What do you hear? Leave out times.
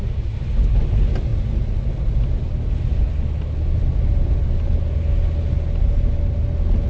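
Car driving on a rain-soaked road, heard from inside the cabin: a steady low rumble of engine and tyres with a hiss of water spray from the wet road.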